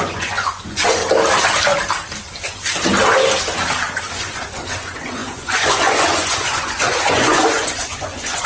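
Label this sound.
bathtub water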